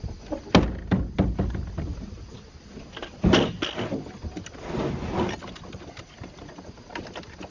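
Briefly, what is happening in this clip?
Wooden knocks and thumps as the pop door and ramp of a wooden chicken coop are opened.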